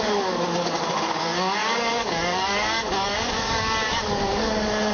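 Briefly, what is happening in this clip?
125cc KZ shifter kart's two-stroke engine at racing revs, heard onboard: its pitch climbs and drops again and again as the kart accelerates and slows through the corners.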